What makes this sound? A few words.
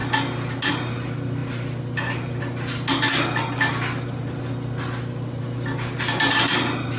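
clatter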